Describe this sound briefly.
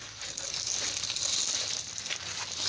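Toy log truck's plastic wheels rolling and grinding over gritty, gravelly dirt: a hissing crunch that stops briefly several times as the truck moves in spurts.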